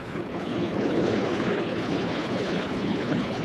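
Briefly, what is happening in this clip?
Wind rushing across the microphone, swelling and easing in gusts, over a faint steady low hum.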